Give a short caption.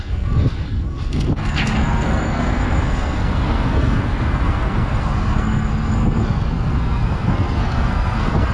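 Road noise from a moving bicycle: wind on the handlebar-mounted microphone and motor traffic going past.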